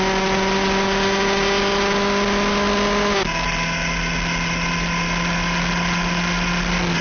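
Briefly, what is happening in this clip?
A Skip Barber formula race car's engine heard on board at racing speed, running at high revs. Its pitch drops sharply several times at gear changes and lifts.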